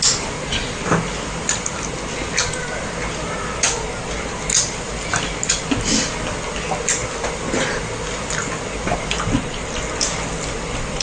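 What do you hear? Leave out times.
Eating by hand: irregular soft clicks and smacks of chewing and of fingers mixing rice on a steel plate, a few of them sharper, over a low steady hiss.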